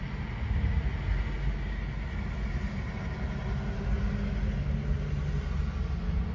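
Road traffic passing, a steady low rumble.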